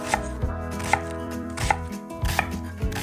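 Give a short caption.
Chef's knife cutting a peeled onion on an end-grain wooden cutting board, each cut ending in a sharp knock of the blade on the board.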